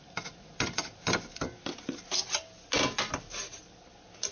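Irregular small clicks and taps as small metal test plates with bonded silicone beads are handled and set down on a hard surface.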